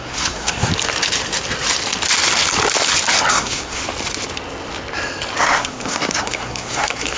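A boxer and another dog play-fighting on a gravel track: paws scuffing and crunching on the loose stones, with short bursts of dog noise, busiest and loudest about two and a half seconds in.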